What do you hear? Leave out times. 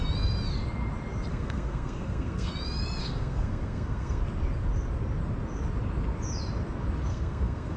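A bird calling outdoors.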